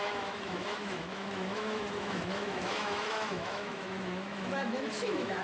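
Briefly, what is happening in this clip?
Electric countertop blender motor running steadily as it blends tangerines with ice, water and honey into juice.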